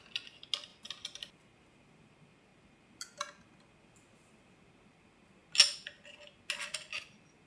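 Hard plastic clicks and taps as a 3D-printed hood is pushed onto a LiDAR scanner's screen and pressed into place: a scatter of light clicks in the first second and a half, a few more around three seconds in, a sharp click a little before six seconds, then another quick run of clicks.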